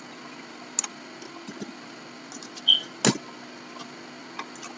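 Scattered computer mouse and keyboard clicks, a few soft ones and one sharper click about three seconds in. A brief high blip comes just before the sharp click.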